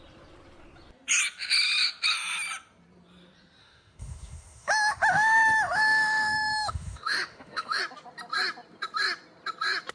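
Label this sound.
rooster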